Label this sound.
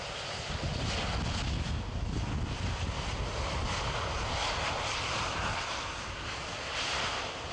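jet engine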